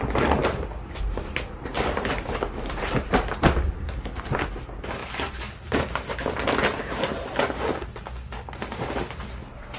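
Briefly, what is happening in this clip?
A large shopping bag and a fabric blanket rustle and crinkle as the blanket is handled and packed into the bag. A few light clicks and knocks come first.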